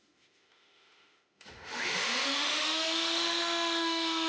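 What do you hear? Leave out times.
Handheld power cutting tool cutting out a window opening through OSB wall sheathing.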